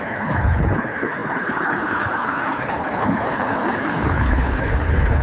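Boeing 767-300ER airliner on final approach, its twin jet engines heard as a steady, distant roar. Wind buffets the microphone about half a second in and again near the end.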